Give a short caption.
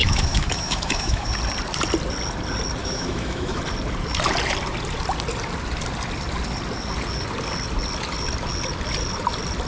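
Pool water sloshing and trickling steadily, with a few short knocks and splashes.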